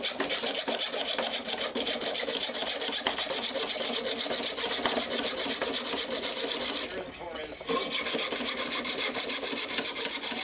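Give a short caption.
Hacksaw sawing by hand through a steel or alloy drop handlebar.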